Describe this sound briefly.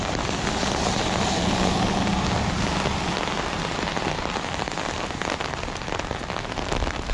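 Rain falling on an umbrella canopy held just over the microphone: a dense, steady crackle of drops striking the taut fabric.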